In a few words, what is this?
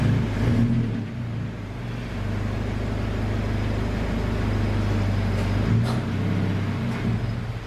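car engine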